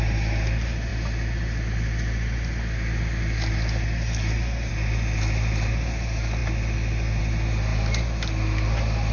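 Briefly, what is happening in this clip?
Diesel engines of a JCB backhoe loader and a tractor running steadily under load as the loader's bucket pushes a sugarcane trolley stuck in mud.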